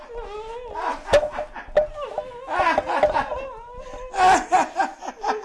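A man laughing: a high-pitched cackle in repeated bursts, with one sharp click about one and a half seconds in.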